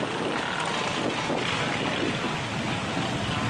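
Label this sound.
motorcycles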